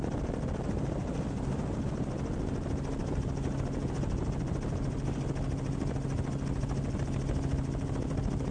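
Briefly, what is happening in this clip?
Helicopter in flight, heard from on board.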